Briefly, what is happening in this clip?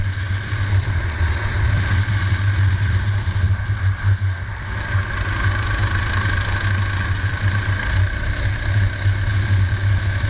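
Racing kart engine running at speed on track, heard from a camera mounted on the kart, with a steady low rumble throughout.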